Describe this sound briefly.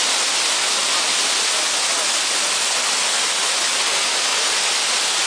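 Waterfall crashing down a rock face into its pool close by: a steady, unbroken rush of water, strongest in the high hiss.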